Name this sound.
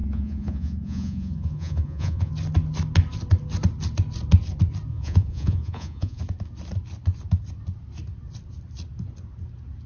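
hands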